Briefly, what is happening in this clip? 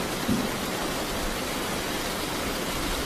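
Steady rain hiss from a thunderstorm, with low rolls of thunder coming several times.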